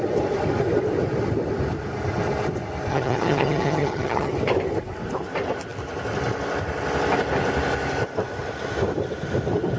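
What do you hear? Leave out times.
Diesel engine of a JSW Nikko BH45 hydraulic excavator running steadily under load while the boom and bucket are moved.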